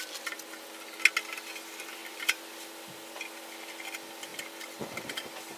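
Light clicks and taps of a screwdriver and hands working at the screws of a metal engine control unit case, with two sharper clicks a little past one second and about two seconds in, over a faint steady hum.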